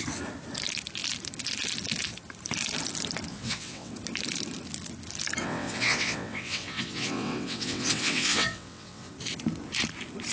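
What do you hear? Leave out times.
Korean red chili powder shaken from a shaker bottle over a plate of sauced Jjapaghetti noodles: a long run of rapid light ticks and rattles.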